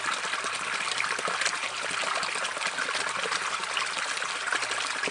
Plätchern der Quelle am Freidrichsbrunnen
Landkreis Bad Dürkheim, Rheinland-Pfalz, Deutschland, April 2020